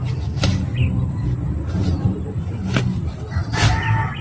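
A chicken clucking briefly near the end, over a faint background with a few sharp clicks, the loudest about three seconds in.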